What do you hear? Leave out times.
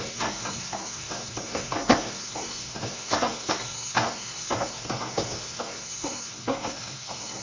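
Spatula stirring chopped onions in a surgical stainless steel pan, scraping and clicking irregularly against the metal, over a steady hiss of the onions dry-sautéing without oil.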